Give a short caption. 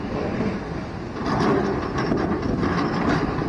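Sumitomo hydraulic excavator's diesel engine running under load as it works in a fast river, with repeated clanks and knocks as the bucket moves rocks, over the steady rush of the flowing water.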